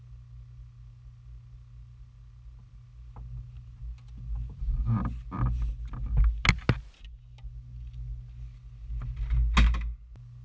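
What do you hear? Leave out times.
Steady low hum of a fishing boat's electric trolling motor.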